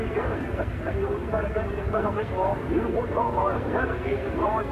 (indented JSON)
{
  "title": "Silverstone Circuit, Towcester, United Kingdom - world endurance championship 2002 ... superstock ...",
  "date": "2002-05-19 12:10:00",
  "description": "fim world enduance championship 2002 ... superstock support race ... one point stereo mic to minidisk ...",
  "latitude": "52.07",
  "longitude": "-1.02",
  "altitude": "152",
  "timezone": "Europe/London"
}